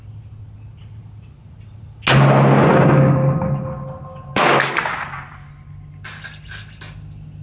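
Two rifle shots about two seconds apart from a 7.62x39 AR-style pistol with a 7.5-inch Bear Creek Arsenal upper, each with a long echoing tail.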